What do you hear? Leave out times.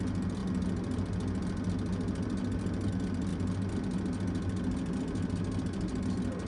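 Heavy diesel engines running steadily: a loud, even drone that holds the same speed throughout.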